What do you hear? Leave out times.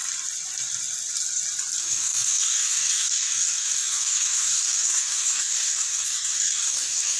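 Marinated chicken drumsticks sizzling in hot butter and oil in a nonstick pan, a steady hiss with small crackles.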